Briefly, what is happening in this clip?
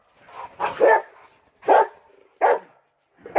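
Hairless dogs barking as they run about at play.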